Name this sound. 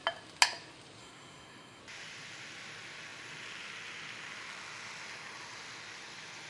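frying pan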